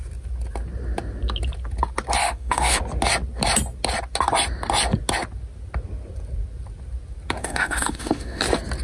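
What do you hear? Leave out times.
Hand-work noises from mixing paint: a small metal spoon scraping and clinking in a paper cup of lacquer paint and thinner.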